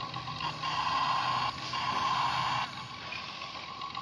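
Small electric motor and plastic gears of a toy excavator whining as the arm and bucket move, in spurts that start and stop abruptly, loudest about a half to two and a half seconds in.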